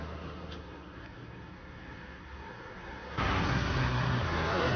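Road traffic passing close by: motor vehicle engines and tyre noise. About three and a half seconds in, the sound turns suddenly much louder as another vehicle goes past.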